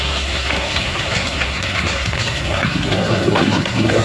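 A burning house roof crackling, with irregular sharp pops and cracks from the fire.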